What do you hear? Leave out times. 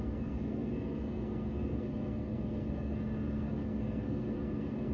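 Airliner's turbofan jet engines at climb power after takeoff, heard inside the cabin: a steady low rumble with a constant hum and several fainter steady higher tones.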